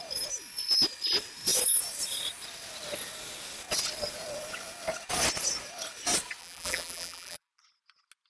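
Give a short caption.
Bandsaw with a 1/4-inch blade running and cutting a curve through 3/4-inch plywood: a steady motor hum with clicks from the blade in the wood.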